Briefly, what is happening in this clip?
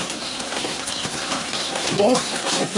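Dry peeled tree-bark strips rustling and crackling as armfuls are piled by hand onto a cart.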